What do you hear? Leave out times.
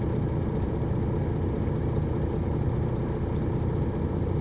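Detroit Diesel Series 60 diesel engine of an MCI D4000 coach, heard on board, running steadily.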